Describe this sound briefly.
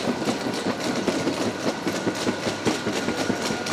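Wheels rolling over a tiled floor, a continuous rapid rattling clatter.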